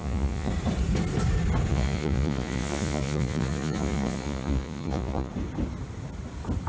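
Setagaya Line tram passing close by, its steel wheels clacking irregularly over the rail joints over a low rumble, with a brief high hiss about two and a half seconds in. The sound fades as the tram moves away near the end.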